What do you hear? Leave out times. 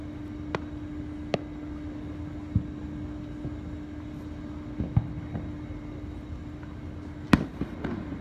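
Fireworks going off.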